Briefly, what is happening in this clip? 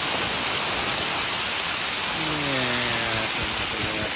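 Heavy rain falling steadily on pavement and grass, mixed with storm runoff rushing along a street gutter: an even, unbroken hiss.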